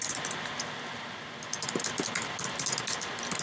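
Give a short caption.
Keys tapped on a computer keyboard.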